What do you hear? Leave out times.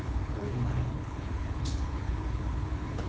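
Steady low rumble and hum of classroom background noise.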